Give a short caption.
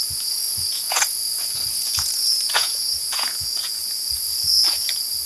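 A steady, high-pitched chorus of night insects. Scattered brief rustles and clicks are mixed in.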